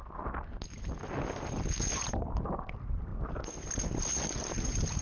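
Sea water sloshing and splashing around a camera held at the surface while swimming, dull and muffled when the lens is under water and turning into a bright hissing splash as it breaks out, about half a second in and again about three and a half seconds in. A low rumble of water and wind on the microphone runs underneath.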